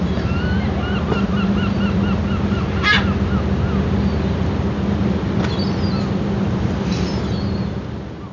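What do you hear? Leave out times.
Steady low hum of a berthed cruise ship's machinery, with birds calling over it: runs of short high notes and a few sharp calls.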